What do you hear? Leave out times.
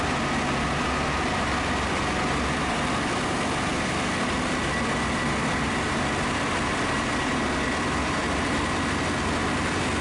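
Subway snow thrower train's diesel engines running steadily under load as its blower throws snow off the tracks. A continuous heavy engine drone under a broad rushing hiss, with a faint steady whine higher up.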